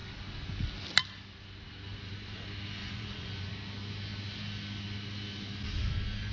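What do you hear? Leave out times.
A 2018 Worth EST XL slowpitch softball bat striking a pitched softball.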